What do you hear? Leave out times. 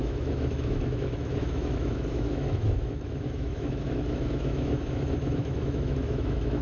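Steady rush of wind on the microphone and sea water running along the hulls of a sailing catamaran under way in choppy open water, heavy in low rumble.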